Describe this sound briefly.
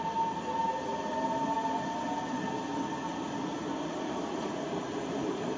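Singapore MRT electric train pulling out of an underground station: its traction motors whine, rising in pitch as it picks up speed, over the rumble of the moving cars.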